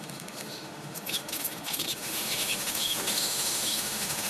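Sandpaper disc held in the hand and rubbed over a red-primed metal panel, flattening back the primer: a steady scratchy rasp that starts about two seconds in, just after a single click.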